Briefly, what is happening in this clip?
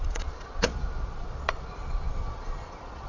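Hive tool prying the inner cover loose on a wooden beehive.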